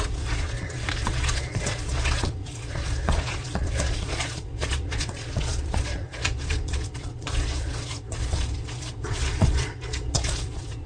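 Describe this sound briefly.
Raw minced chicken being kneaded by hand with chopped onion and herbs in a stainless steel bowl: soft, irregular mixing noises and light taps against the bowl.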